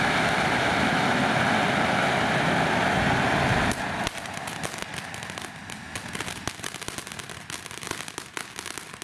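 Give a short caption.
Phantom Fireworks Fracture Fountain, a ground fountain firework, burning.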